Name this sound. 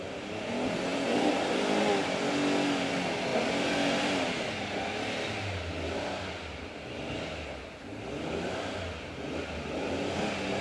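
car engine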